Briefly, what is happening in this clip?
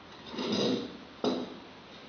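Tableware at a tea table: glass tea cups being set down on a wooden table and a fork scraping and tapping on a china plate.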